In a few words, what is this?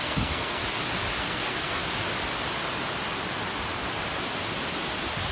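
waterfall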